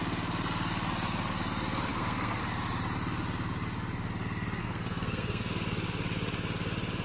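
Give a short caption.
Power tiller's single-cylinder diesel engine running steadily under load as its rotavator churns flooded paddy mud.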